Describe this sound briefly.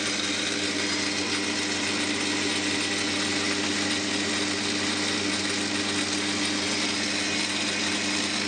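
Metal lathe running while it turns a 304 stainless steel shaft, a steady machine hum with a whirr from the spindle drive.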